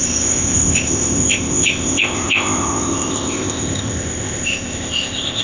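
Outdoor insect chorus: a steady high-pitched trill, with a quick run of short, sharp chirps about three a second around one and a half seconds in and a few single chirps.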